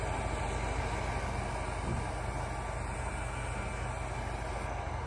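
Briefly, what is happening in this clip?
Handheld electric heat gun running steadily, its fan blowing hot air over a leather sneaker.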